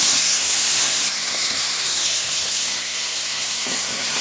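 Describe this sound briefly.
Chicken pieces frying in oil in a steel wok, a steady sizzling hiss with a few light clicks.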